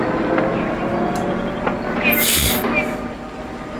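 Hissy soundtrack of an old black-and-white film playing back, with a short, sharp burst of noise about two and a half seconds in, the loudest moment.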